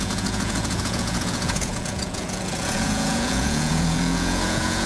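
A large engine running steadily, its pitch climbing a little about two and a half seconds in.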